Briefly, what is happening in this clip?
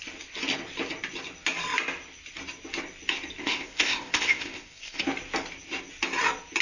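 A perforated steel spatula scraping and knocking against a steel kadhai as it stirs a dry, crumbly flour-and-peanut mixture, in quick irregular strokes.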